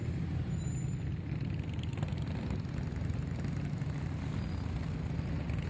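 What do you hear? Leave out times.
Steady low rumble of a stream of motorcycles, many of them Harley-Davidson V-twins, rolling past slowly in traffic mixed with cars.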